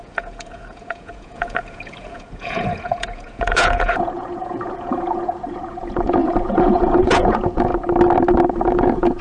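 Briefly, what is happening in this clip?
Underwater sound picked up by a speargun-mounted camera: water movement and a steady fine crackle.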